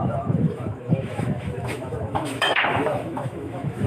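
Pool break shot: the cue ball slams into the racked balls with a sharp clack about two and a half seconds in, followed by a brief clatter of balls knocking together as the rack scatters.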